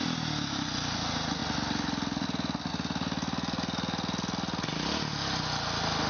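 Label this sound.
ATV engine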